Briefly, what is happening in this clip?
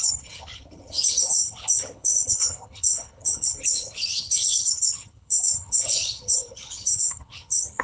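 Small finches chirping continually: quick runs of short, high-pitched notes, several birds calling over one another.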